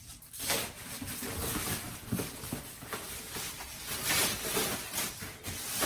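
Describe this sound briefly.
Rustling of white packing wrap being pulled and unwound from a wooden chair's arm and leg, on and off, with a few short, sharper rustles.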